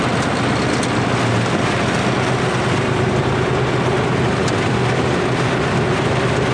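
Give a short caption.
Penta TMR feed mixer running and unloading feed through its hydraulic discharge conveyor.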